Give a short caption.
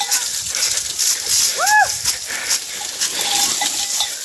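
A chase through dry scrub: dense, irregular crackling and snapping of brush and branches, mixed with a clanking bell.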